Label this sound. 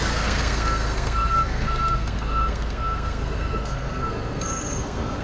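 reversing alarm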